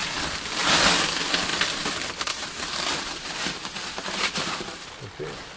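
Plastic wrapping on a new mattress crinkling and rustling as the mattress is pulled and dragged, loudest about half a second in.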